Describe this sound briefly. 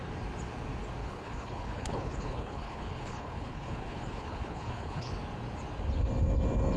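Outdoor background noise with faint high chirps.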